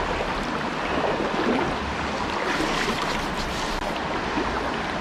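Small high-mountain river running, a steady rush of water.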